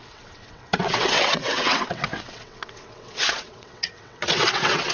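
Shovel scraping and chopping through gritty concrete mix inside a steel drum, in four strokes about every second and a half, two short and two longer.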